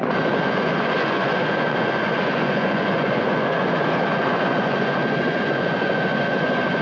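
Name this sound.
helicopter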